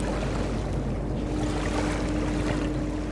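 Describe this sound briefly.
Four-masted barque under engine power with sails furled, its engine heard as a steady distant hum that fades in and out, over wind on the microphone and river water washing at the shore.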